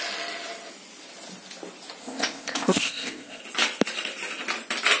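Angle grinder spinning down after sanding an aluminium alloy wheel, its hum fading out within about a second. Then come scattered light knocks and clicks from handling, one with a short metallic ring about three seconds in.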